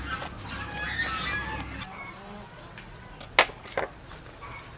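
Two sharp knocks about half a second apart as a cut jackfruit is handled on a wooden cutting board. Bird calls sound in the background during the first two seconds.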